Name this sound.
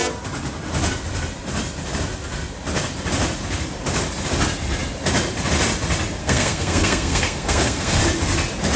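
freight train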